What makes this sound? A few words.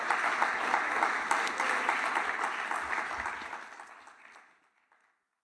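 audience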